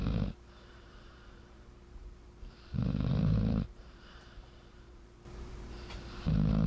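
A sleeping dog snoring, three slow snores about three seconds apart, each under a second long.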